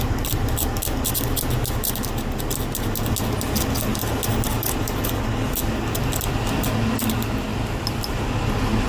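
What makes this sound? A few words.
blade scraping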